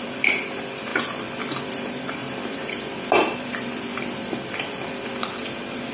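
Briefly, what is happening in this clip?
Cutlery clinking against a plate during a meal: a few scattered soft clicks and light knocks.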